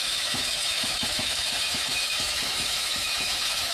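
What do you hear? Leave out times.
Crushed-stone ballast pouring steadily from the bottom chute of a narrow-gauge skip wagon onto the track, a continuous gritty rattle, with mechanical rattling from the wagons.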